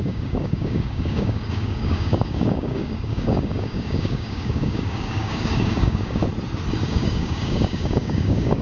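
Double-stack container train passing close by: a steady loud rumble of steel wheels on rail, with frequent irregular clanks and rattles from the well cars.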